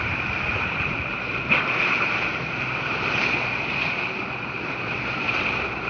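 Water rushing along the bow of a sailboat under way, with steady wind noise on the microphone. One short click a little under two seconds in.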